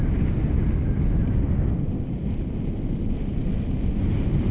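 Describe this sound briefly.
Wind from the airflow of a paraglider in flight buffeting the selfie-stick camera's microphone: a loud, steady, low rumble.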